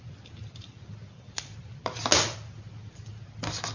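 Handling noise from cables and a cardboard box being worked by hand: a sharp click about one and a half seconds in, then two brief rustling scrapes, the first the loudest, over a steady low hum.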